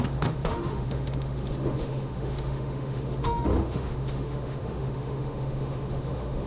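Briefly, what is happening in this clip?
Kitchen clatter.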